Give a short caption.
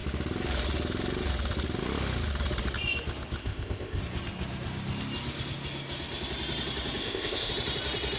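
Bajaj Pulsar 220F's single-cylinder engine idling and being revved in about six short throttle blips, each rising and falling in pitch.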